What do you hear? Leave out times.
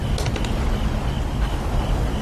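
Typing on a laptop keyboard.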